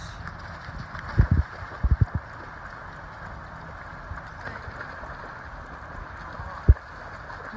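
Weimaraner–Labrador mix dog bounding and splashing through a shallow, flowing river, over the steady rush of the water. A splash comes right at the start, and a few short, low thumps come about one and a half seconds in, around two seconds in, and near the end.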